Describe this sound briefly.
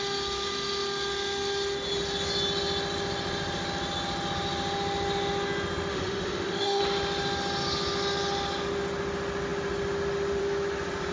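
ATC CNC router's 9 kW spindle running with a steady high whine as its bit cuts through a board panel. A harsher hiss of the cut comes and goes several times as the tool moves through its passes.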